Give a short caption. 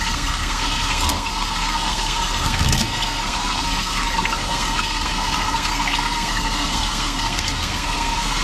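Water running steadily, like a tap or hose pouring while fish are being cleaned, with a few brief knocks.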